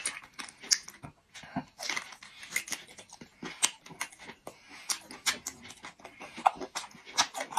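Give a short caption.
Close-miked chewing and lip-smacking of cooked meat: a dense run of wet mouth clicks and smacks.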